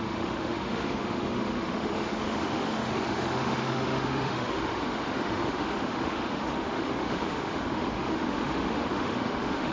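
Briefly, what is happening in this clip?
Car interior road noise while driving.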